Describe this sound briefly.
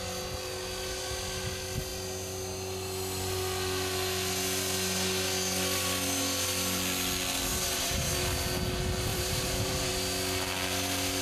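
Align T-Rex 500 DFC electric RC helicopter in flight: a steady whine from its motor and drive gears with the rush of the spinning rotor blades.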